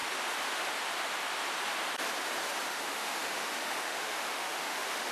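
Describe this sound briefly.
Steady rush of water from a cascade on the Köprü River: an even, unbroken noise of water pouring over rocks.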